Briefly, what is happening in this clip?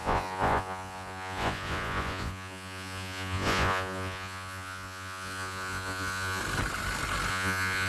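1926 Ford Model T's four-cylinder side-valve engine running as the car drives along.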